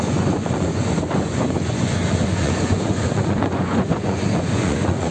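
Steady rush of wind on the microphone mixed with road traffic noise, recorded from a moving vehicle.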